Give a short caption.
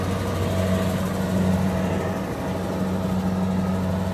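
Kubota DC-70 crawler rice combine harvester, its diesel engine and machinery running steadily as it drives into the rice and cuts.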